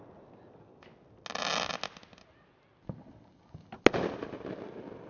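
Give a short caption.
Backyard consumer fireworks going off.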